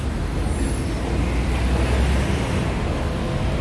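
Street traffic: a road vehicle's low rumble runs past, swelling about halfway through and then easing.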